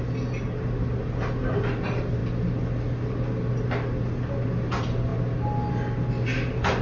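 Frying pan and spatula knocking a few times as an omelette is cooked and folded, the sharp knocks spaced out over a steady low hum.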